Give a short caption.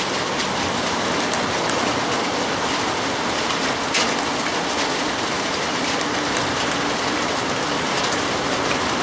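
Steady rain falling.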